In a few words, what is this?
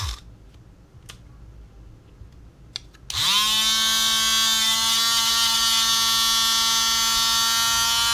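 electric motor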